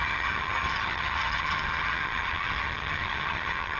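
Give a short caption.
Steady rushing wind and road noise from a camera mounted on a moving bicycle, with street traffic mixed in.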